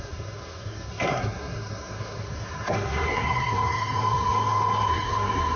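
A single clunk comes about a second in. Then, about two and a half seconds in, the Tommy Lift end lift gate's electric hydraulic pump motor starts with a click and runs with a steady whine as the platform rises. A low steady hum lies under it throughout.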